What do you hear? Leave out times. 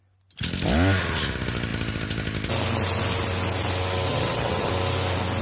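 A few sharp metallic clinks from hand tools on the trimmer's clutch.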